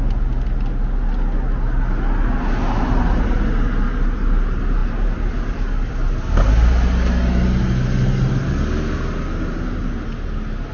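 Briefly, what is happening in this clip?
Road traffic: motor vehicles passing on a street.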